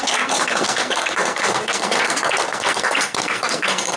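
A small group of people clapping their hands, a dense, continuous patter of claps.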